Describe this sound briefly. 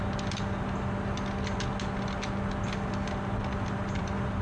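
Aluminium frame poles of a PakCanoe folding canoe clicking and clattering against each other as they are handled and packed into a bag, over a steady low hum.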